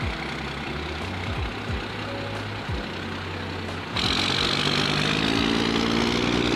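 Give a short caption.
Square-body Chevrolet Suburban's V8 engine running as the truck pulls away.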